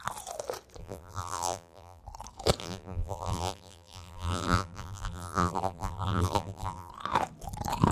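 Close-miked biting and chewing of crisp pickled okra: a bite near the start, then wet, crunchy chews about two a second.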